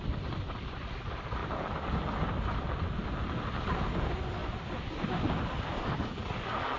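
Wind rushing and buffeting over the camera microphone of a skier moving downhill, with the skis scraping on the snow.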